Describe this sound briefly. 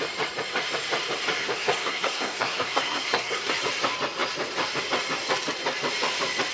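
A China Railways JS-class 2-8-2 steam locomotive working a freight train, its exhaust beating in a quick, even rhythm that grows steadily louder as it approaches.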